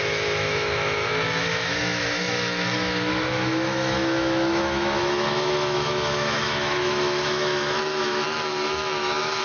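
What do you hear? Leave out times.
Engine of a Ford pro stock 4x4 pulling truck running hard as it drags the pulling sled.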